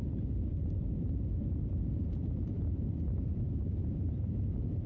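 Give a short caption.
Cabin noise of an Airbus A320-family jet rolling on the ground: a steady low rumble.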